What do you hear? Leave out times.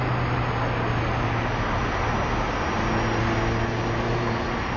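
Mazda MX-5 ND2 driving fast, heard at bumper level.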